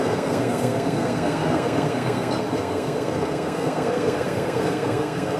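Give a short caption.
A Rhaetian Railway ABe 8/12 Allegra electric multiple unit pulling away with its coaches.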